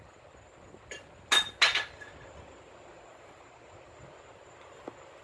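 Sharp clinks of hard objects: a small one just after a second in, then two loud ones close together, with a brief ring, and a small click near the end, over a faint steady hiss and a thin high whine.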